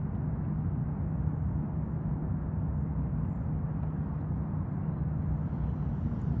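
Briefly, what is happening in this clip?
Electric bow-mounted trolling motor running with a steady low hum over a soft even hiss.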